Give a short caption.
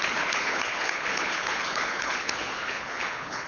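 Audience applauding.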